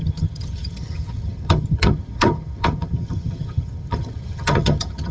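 Sharp clicks and light metallic rattling of small screws and a screwdriver against the plastic door pull handle as its screws are fitted back into the Sprinter door panel, clustered about one and a half seconds in and again near the end, over a low rumble.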